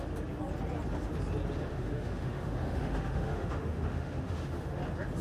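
Steady low rumble of an automated tram running at speed, heard from inside the passenger car.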